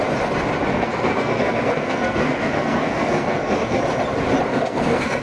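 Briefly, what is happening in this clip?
Two passenger trains running side by side at speed on parallel tracks, heard from the open doorway of one: a loud, steady rumble and clatter of wheels on rails.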